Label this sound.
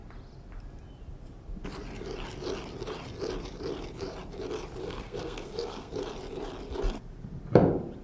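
food preparation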